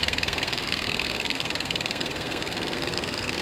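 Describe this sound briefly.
Steady noise of fishing-boat engines running, blended with the hiss of surf breaking on the breakwater.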